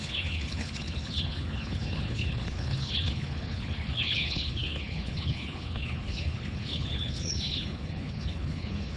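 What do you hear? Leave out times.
Several small birds chirping and calling in short high notes throughout, over a steady low background rumble.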